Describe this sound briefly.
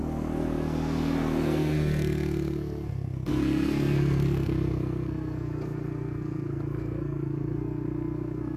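A CFMoto CForce 500 ATV's single-cylinder engine running as the quad drives the trail.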